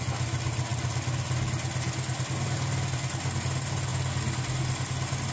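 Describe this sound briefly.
Honda MD90's 90 cc single-cylinder four-stroke engine idling steadily while its carburetor adjusting screw is turned with a screwdriver to tune the mixture.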